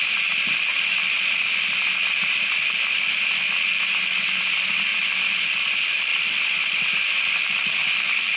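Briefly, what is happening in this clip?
Water running steadily down a pocket sluice loaded with pay dirt and splashing into the tub in a kitchen sink: an even, unbroken hiss.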